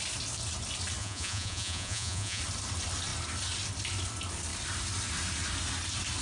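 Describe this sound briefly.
Water running from a garden hose and splashing onto a wet dog and the wet paving, a steady rushing with small splashes, over a low steady hum.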